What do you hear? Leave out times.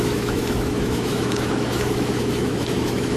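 A steady low hum runs throughout, with faint scattered ticks and rustles of thick acrylic yarn and a yarn needle being worked through crochet stitches to sew on a button.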